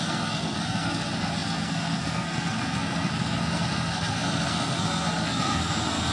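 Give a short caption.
Yanmar AG600 rice combine harvester running steadily while cutting and threshing ripe paddy: a constant engine drone with a steady mechanical whine over it.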